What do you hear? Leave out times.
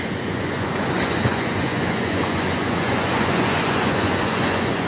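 Ocean surf: waves breaking and washing in.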